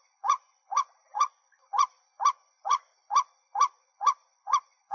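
White-breasted waterhen calling: a loud, monotonous series of short, identical upward-sweeping notes, repeated a little over twice a second.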